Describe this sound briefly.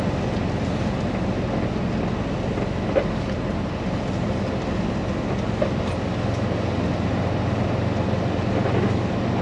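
Semi truck's diesel engine running with a steady low drone, heard from inside the cab as the truck moves at low speed.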